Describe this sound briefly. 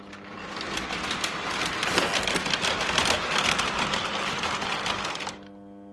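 Lionel postwar log loader's electric motor driving its chain conveyor.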